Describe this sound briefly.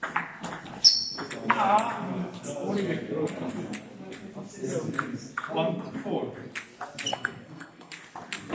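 Celluloid-type table tennis ball clicking off rubber bats and the table in rallies: a run of sharp, irregular clicks with short gaps, amid voices of people talking in the hall.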